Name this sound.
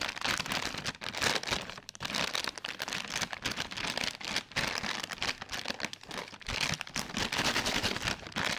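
chip packet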